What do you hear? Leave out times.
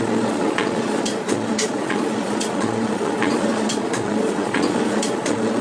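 Metal shaper running and cutting a steel plate.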